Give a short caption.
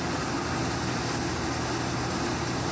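A tractor engine driving a stationary grain thresher, running steadily under load as straw is forked into the machine.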